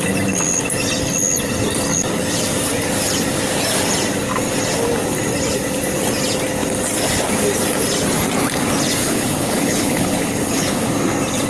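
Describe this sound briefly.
Added nature ambience.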